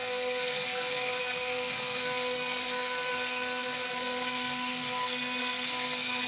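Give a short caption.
CNC wood router spindle running at a steady speed, a continuous whine, while its bit carves a relief into a wooden board.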